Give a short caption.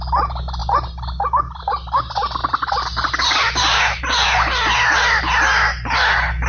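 White-breasted waterhens (ruak-ruak) calling.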